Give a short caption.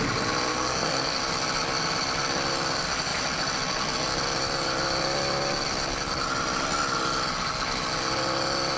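Small motorized-bicycle kit engines running while being ridden, in several clips cut together.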